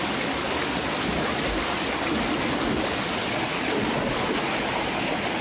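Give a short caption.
Stream water rushing steadily.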